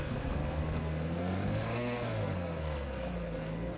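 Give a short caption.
Chrysler 6 hp two-stroke outboard motor driving a small aluminium boat.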